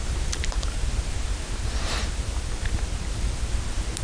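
Steady low electrical hum on the recording, with a few faint clicks about half a second in and a soft brief hiss about two seconds in.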